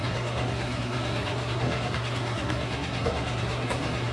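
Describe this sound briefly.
Steady low hum of running workshop machinery, broken by a few sharp clunks and handling knocks at a grommet press as grommets are set into a floor mat.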